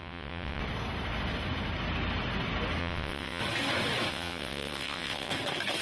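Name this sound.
car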